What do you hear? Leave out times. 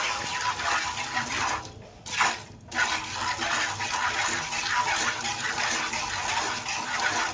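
A cow being milked by hand.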